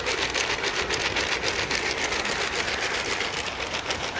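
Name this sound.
rattle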